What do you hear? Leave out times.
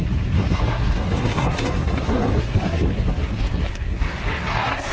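Wind buffeting the microphone of an action camera during a fast mountain-bike descent, a steady heavy rumble, with the tyres rolling over a dirt trail and frequent short knocks and rattles from bumps.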